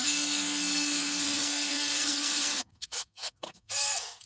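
Cordless drill spinning up and boring a pilot hole into a pine batten, running steadily for nearly three seconds before stopping. A quick series of short knocks and a brief whirr follows near the end.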